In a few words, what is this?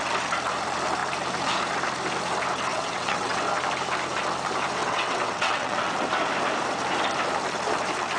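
boat engine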